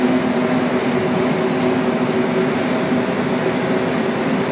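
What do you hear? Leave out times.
Rubber-tyred Montreal Metro train heard from inside the car as it accelerates out of a station.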